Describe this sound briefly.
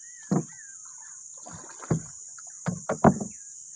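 Several knocks on a wooden boat.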